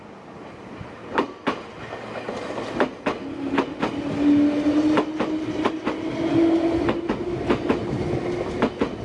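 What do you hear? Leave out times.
Electric train passing over rail joints.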